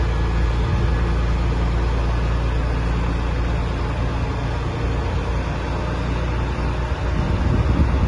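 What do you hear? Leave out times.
Engine of a wheeled, self-propelled concrete boom pump running steadily as the machine drives, a low rumble throughout.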